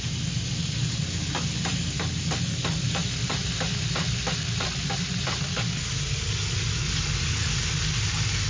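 Flatfish frying in hot oil in a cast-iron pan over a gas burner: a steady sizzle with a low hum beneath. Through the middle it carries a run of quick, evenly spaced pops, about three a second.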